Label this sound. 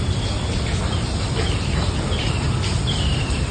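bird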